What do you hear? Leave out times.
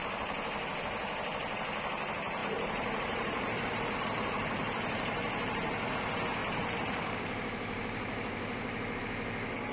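Electric-motor-driven ELGI piston air compressors running, a loud steady mechanical rattle with a constant hum.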